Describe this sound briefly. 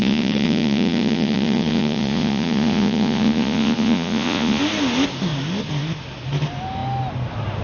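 Super stock diesel pickup engine under full load pulling a weight sled. Its pitch dips briefly.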